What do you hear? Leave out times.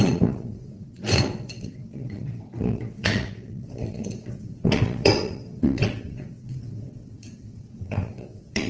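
Steel hex nuts, threaded tie rods and stretcher plates of a rubber bellow assembly clinking and knocking together as they are handled and fitted by hand.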